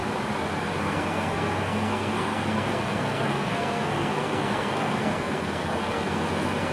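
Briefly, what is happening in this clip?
Scania K230UB double-decker bus's diesel engine and drivetrain running while the bus drives, heard from inside the lower deck as a steady low drone whose pitch shifts with the engine speed.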